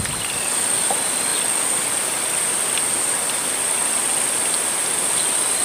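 A steady, high-pitched insect chorus holding one even pitch throughout, with a few faint scattered ticks.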